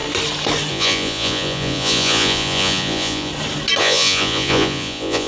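Minced mutton with chopped tomatoes and green chillies frying in hot oil in a metal pot, sizzling as it is stirred with a metal spoon. The spoon clicks and scrapes against the pot now and then, loudest about four seconds in.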